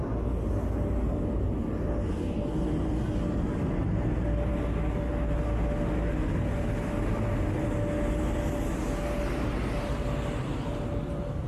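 Street traffic going by over a steady hum, with one passing vehicle swelling loudest about nine seconds in and then fading.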